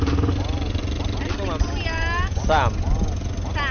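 Small four-wheeler engine idling with a steady low hum, its even tones fading about half a second in, with a woman's short "oh" exclamations over it.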